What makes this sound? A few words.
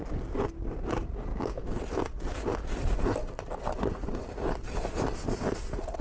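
ice chewing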